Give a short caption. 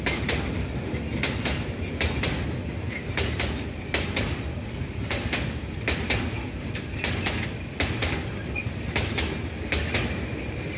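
Diesel freight locomotive's engine running as it passes close by.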